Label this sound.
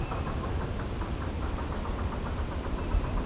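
animal call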